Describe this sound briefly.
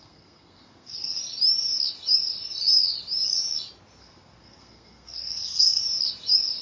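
Swifts screaming in flight.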